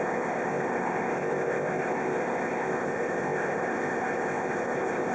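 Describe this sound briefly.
Agusta A109 helicopter in flight, heard from inside the cockpit: a steady mix of twin turbine engine and rotor noise, with a constant whine on top and no change in level.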